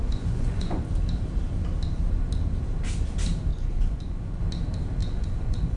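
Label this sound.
stylus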